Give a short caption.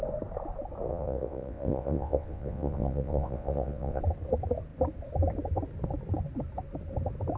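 Underwater sound picked up through a camera's waterproof housing during a freedive: muffled water rushing and bubbling, with many small knocks and crackles.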